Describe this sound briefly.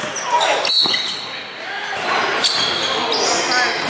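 Basketball game in a gym: a ball bouncing on the hardwood and voices around the court.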